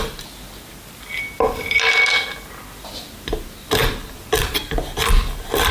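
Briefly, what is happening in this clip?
Chef's knife chopping on a wooden cutting board.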